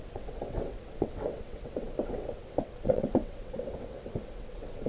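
Footsteps crunching in snow, an irregular run of short crunches, over a steady low rumble on the microphone.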